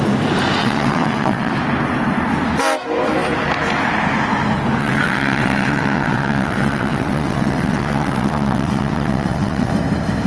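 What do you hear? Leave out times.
CSXT 1726, a Wabtec ET23DM (SD23T4) diesel locomotive, running steadily at close range.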